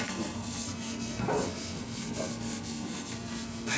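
Felt-tip marker scratching and rubbing on a flip-chart paper pad, with paper handling as a page is turned over, and a louder swell about one and a half seconds in.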